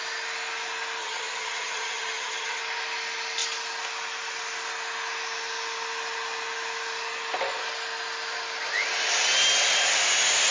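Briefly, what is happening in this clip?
A dust-extraction vacuum runs steadily with a constant hum.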